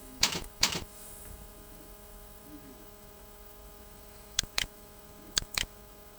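A few computer keyboard and mouse clicks: a couple of keystrokes about half a second in, then two quick pairs of mouse clicks near the end, over a steady electrical hum.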